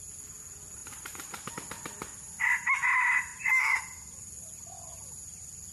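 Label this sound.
rooster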